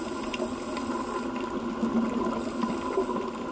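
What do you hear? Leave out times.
Underwater ambience of scuba diving.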